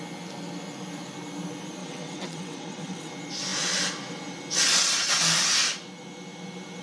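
Steam-converted 8 hp single-cylinder engine running steadily, with steam venting beside it in loud hisses: a short one about three and a half seconds in, then a louder one lasting about a second.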